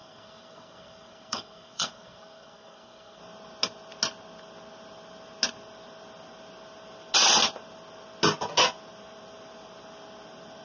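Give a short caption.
A metal skimmer knocking and scraping against a saucepan while stirring boiling chilies and cauliflower: a few sharp scattered clicks.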